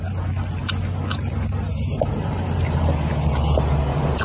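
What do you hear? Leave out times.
Close-up chewing of cactus fruit, with many small sharp clicks and crunches.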